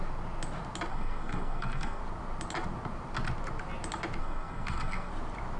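Typing on a computer keyboard: a string of irregular keystrokes with short gaps between them.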